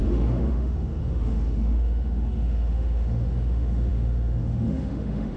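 Sailboat's inboard diesel engine run hard in reverse, a loud low rumble that builds at the start and eases off about four and a half seconds in: the boat being backed down in an emergency stop.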